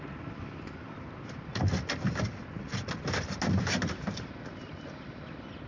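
Knocking and rattling as a gill net is hauled in by hand and piled in the boat: a burst of knocks about one and a half seconds in that lasts about two and a half seconds.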